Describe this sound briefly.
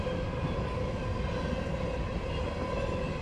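Freight train of covered hopper cars rolling past at speed.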